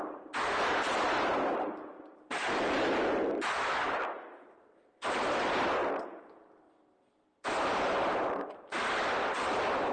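Semi-automatic pistol firing six single shots at uneven intervals of one to two and a half seconds, each a loud, distorted crack with a long echo dying away in the concrete indoor range.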